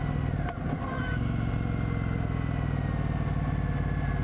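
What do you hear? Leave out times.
2009 Triumph Speedmaster's 865 cc parallel-twin running through a stainless exhaust on the move.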